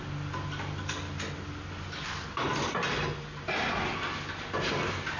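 About five sharp knocks and clatters of tools being handled at a wall-mounted tool rack, over a steady low hum.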